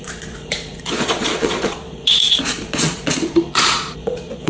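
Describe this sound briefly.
Kitchen food-prep sounds: a quick run of taps and knocks on the counter and a wooden cutting board.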